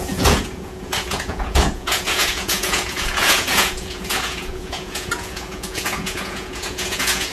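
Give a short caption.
A spoon stirring thick, creamy macaroni and cheese in a pot: irregular wet squelching and scraping, with a few sharper knocks of the spoon against the pot, over a faint steady hum.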